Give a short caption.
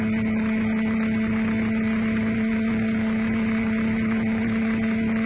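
Motorcycle engine held at high revs at full speed, a loud steady drone with wind rush.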